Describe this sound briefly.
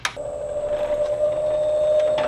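A few sharp metal clicks as a foil die is set onto the press's honeycomb base.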